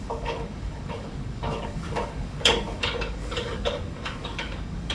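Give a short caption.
Gas tank being shifted and knocked about on its steel tube bracket: a long run of sharp knocks and rattles, the louder ones leaving the metal ringing briefly.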